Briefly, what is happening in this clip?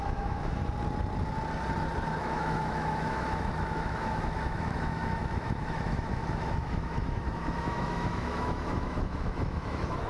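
Go-kart engine running hard, heard from the driver's seat of a Birel N35 kart. The engine note climbs slowly through each stretch.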